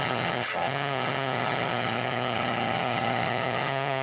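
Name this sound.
chainsaw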